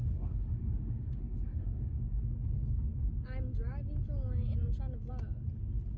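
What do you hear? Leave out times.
Steady low rumble of a car driving, heard inside the cabin.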